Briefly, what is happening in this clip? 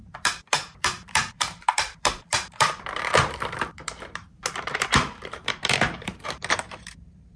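Toy packaging being opened by hand. First come several long scraping strokes as tape on a cardboard box is cut.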